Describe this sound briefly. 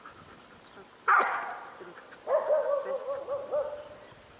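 Dog barking and yipping in short bursts.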